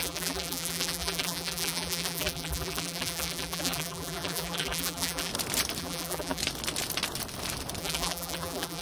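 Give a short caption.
Wood fire burning: a steady hiss of flames with dense, irregular crackling and popping of the burning logs.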